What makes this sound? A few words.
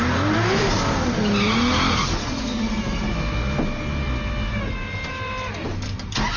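car engine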